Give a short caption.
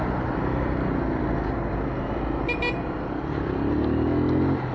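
Keeway Brusco 125 motorcycle's single-cylinder engine running under way, its pitch rising and falling in swells as the throttle is opened and eased, over a steady hiss of wet road and wind.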